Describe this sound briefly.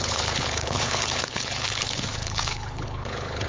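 A car engine idling as a tyre rolls slowly over small objects and crushes them, with repeated sharp cracks, pops and squelches as they burst.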